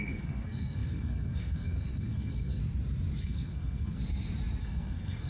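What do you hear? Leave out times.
Night insects such as crickets trilling steadily at a high pitch over a low, even rumble of background noise. Three short high chirps stand out, well spaced.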